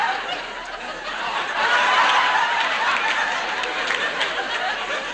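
Studio audience laughing: a big laugh that eases about half a second in, swells again about one and a half seconds in, then slowly dies down.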